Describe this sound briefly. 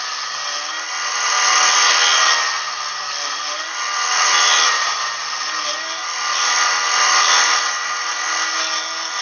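A wood lathe runs with a steady motor whine while a gouge cuts into the face of a spinning disc of softwood 2x8 construction lumber. The cut is a hissing, shearing sound that swells and fades with each pass as the face is dished out.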